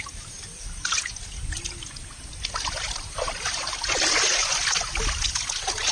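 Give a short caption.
Shallow muddy floodwater splashing and sloshing in irregular bursts as a person wades barefoot through it and gropes in it by hand.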